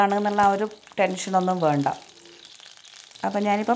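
A woman talking, with a pause of about a second and a half from about two seconds in. Under it there is a faint steady sizzle of oil heating in an iron kadai.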